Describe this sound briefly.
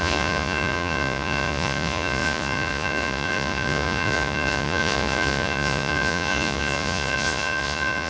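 Freight train cars rolling past at a grade crossing.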